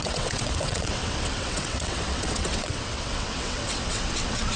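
Typing on a computer keyboard: quick, irregular key clicks that thin out after about three seconds.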